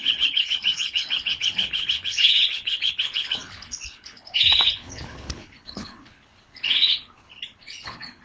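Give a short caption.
Caged European goldfinches (parva race) twittering.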